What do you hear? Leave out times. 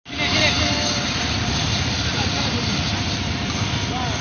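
Roadside traffic noise with background chatter, cut through by short vehicle horn toots.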